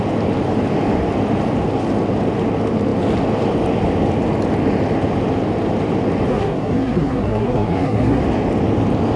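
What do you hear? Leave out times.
Wind buffeting the microphone over choppy sea, with a steady low hum from the approaching ro-ro passenger ferry Theologos P.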